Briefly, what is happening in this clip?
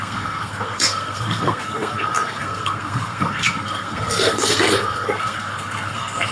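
Mouth sounds of a person biting and chewing juicy melon.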